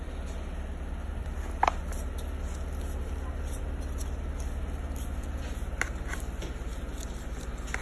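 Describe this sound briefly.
Metal spatula cutting through lasagna and scraping and tapping against a disposable aluminium foil pan.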